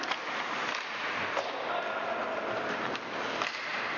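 Ice hockey play: skate blades scraping the ice and three sharp clacks of sticks and puck, over a steady din from the rink.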